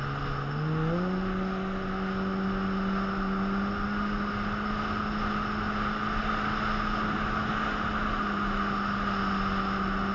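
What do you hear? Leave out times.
Jet ski engine running steadily under way.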